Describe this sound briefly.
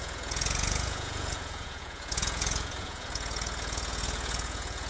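Small motor running steadily with a fast buzzing pulse, growing louder in a few short swells, as a toy tractor drives through mud and sand.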